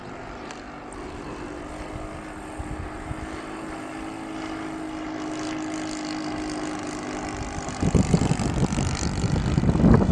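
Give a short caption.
Propeller aircraft flying overhead, its engine drone sliding down in pitch as it passes.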